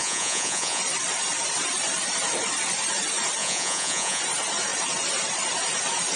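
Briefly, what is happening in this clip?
Sawmill band saw running steadily while its blade rips a length of keruing hardwood, a continuous loud machine drone with a hiss of cutting on top.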